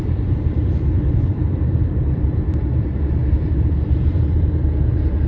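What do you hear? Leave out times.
Steady low rumble of a car driving, engine and road noise heard from inside the cabin, with a faint steady hum over it.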